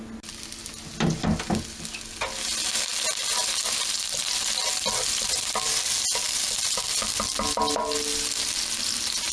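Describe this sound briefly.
Chopped green onions and garlic sizzling in oil in a skillet.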